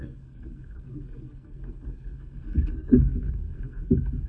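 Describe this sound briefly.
Wind and water noise aboard a small sailboat moving slowly.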